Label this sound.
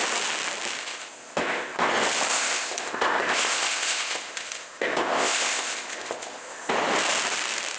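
firework cake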